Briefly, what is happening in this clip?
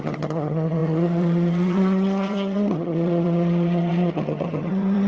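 Rally2 cars at full attack on a tarmac stage, several passing one after another. Their turbocharged four-cylinder engines rev hard, the pitch climbing through each gear and dropping sharply at every shift and lift-off.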